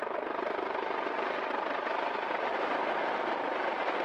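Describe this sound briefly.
Coast Guard HH-65 Dolphin helicopter's rotors and twin turbine engines running loud and steady as it flies in, hovers low and sets down on a grass field.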